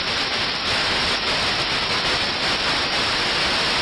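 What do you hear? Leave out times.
Loud, steady static hiss that covers everything, with no other sound to be picked out.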